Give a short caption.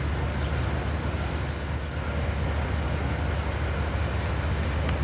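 Approaching Norfolk Southern diesel freight locomotive.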